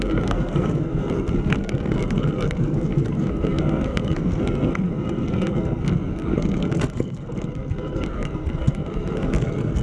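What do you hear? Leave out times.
Bicycle with a wide knobby tyre rolling over snow on frozen lake ice: a steady low rumble of tyre on snow with constant crackle and rattle.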